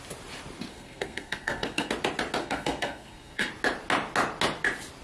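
A hand tapping and slapping the sole of a horse's lifted hind hoof: a quick run of about a dozen light taps, a brief pause, then six louder, slower slaps.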